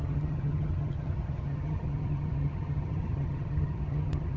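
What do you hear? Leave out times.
Steady low rumble of a car's engine and tyres heard from inside the cabin while following slowly along a lane.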